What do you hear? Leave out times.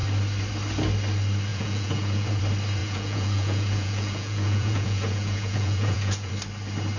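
Hoover HTC247 top-loading washing machine moving water.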